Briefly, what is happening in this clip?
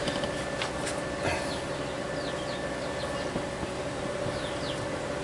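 Light handling of electrical wires.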